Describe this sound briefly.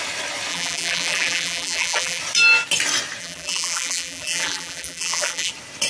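Chopped tomatoes and masala sizzling in a wok over a wood fire, with a spatula scraping and knocking against the wok as the curry is stirred. The scrapes and clacks come irregularly throughout over a steady frying hiss.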